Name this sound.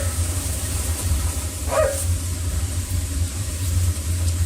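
frog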